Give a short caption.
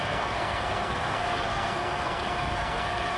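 Engines of heavy construction machinery running steadily in a continuous mechanical drone.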